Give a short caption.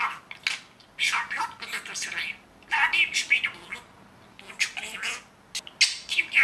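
Pet budgerigar warbling and chattering in rapid bursts, mixed with squawks and chirps, with short pauses between runs.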